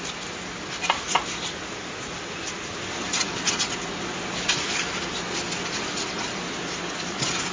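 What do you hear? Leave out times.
Soft taps and light clicks as gloved hands handle rounds of bread dough and set them one by one into long metal loaf pans, over a faint steady hum.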